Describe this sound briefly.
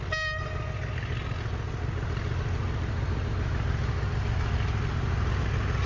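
Diesel locomotive hauling coaches: the engine's low rumble grows steadily louder as it approaches and passes.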